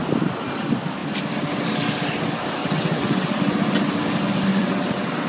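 A motor engine's steady low drone, growing louder through the middle and then easing off, like a vehicle or boat passing.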